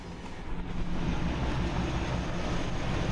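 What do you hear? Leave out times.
Vehicle engine running at idle.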